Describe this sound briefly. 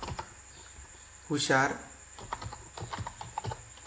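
Typing on a computer keyboard: uneven runs of quick key clicks as words are typed in.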